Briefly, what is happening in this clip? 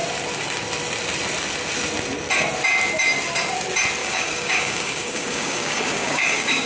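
Shielded metal arc (stick) welding arc burning on a steel pipe joint.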